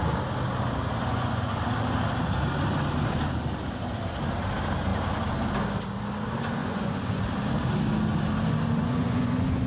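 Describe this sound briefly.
Truck engine running under load.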